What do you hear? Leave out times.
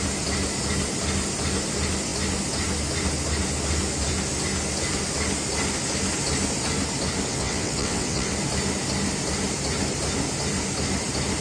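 Automatic tea bag packing machine running.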